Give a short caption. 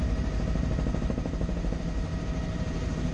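Helicopter in level flight heard from inside the cabin: a steady, loud drone of rotor and engine with a constant high whine over a low rumble.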